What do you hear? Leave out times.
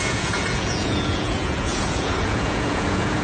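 Solar panel assembly line running.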